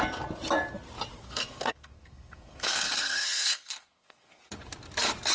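Metallic clinking and knocking of bolts and a steel brace being handled against a truck's transmission crossmember. A short burst of hiss comes about two and a half seconds in, and near the end a cordless impact driver gives several short rattling bursts as it runs the brace bolts in.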